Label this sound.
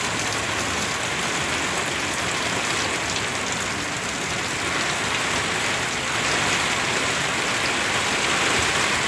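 rain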